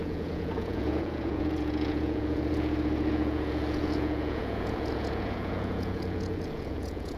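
Tracked Jeep's engine and drivetrain running under load while it tows another vehicle on a rope through snow, with a steady whine that steps up in pitch about a second in and falls back a few seconds later.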